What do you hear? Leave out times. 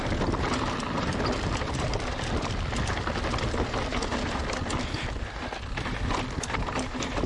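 Mountain bike descending rocky singletrack: tyres crunching over loose stones and the bike rattling with constant small knocks over the bumps, under heavy wind buffeting on the microphone.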